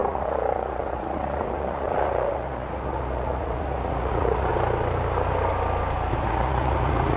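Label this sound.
helicopter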